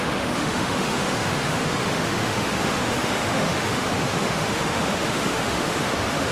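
Muddy river in flood rushing past, a steady, unbroken noise of churning water.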